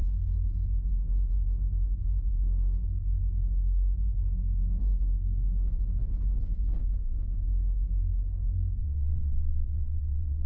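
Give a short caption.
Steady low rumble of wind buffeting the microphone inside a small cable-car gondola as it travels downhill, with scattered faint clicks and rattles.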